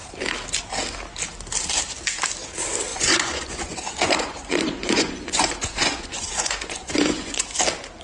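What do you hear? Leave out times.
Packed, snow-like ice crunching and crackling close up in a dense, irregular run of crisp crackles, with heavier crunches now and then.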